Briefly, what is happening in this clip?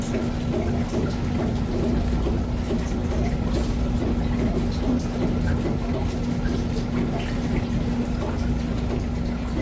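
Monsoon rain falling steadily, with many small drops ticking and splashing, over a steady low hum.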